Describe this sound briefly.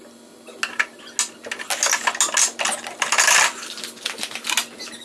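Irregular metallic clicks and clinks of an adjustable wrench working a snowblower engine's oil drain plug as it is screwed back in and tightened.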